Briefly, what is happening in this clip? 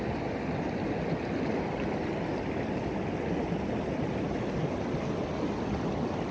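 A swollen, muddy stream rushing and splashing over rocks in a steady flow.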